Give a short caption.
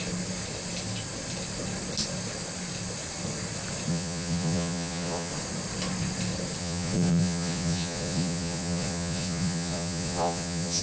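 Bath tap running a thin stream of water into a bathtub, a steady hiss throughout.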